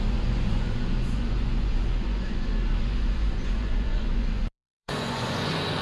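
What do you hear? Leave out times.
Car engine idling steadily, heard from inside the cabin.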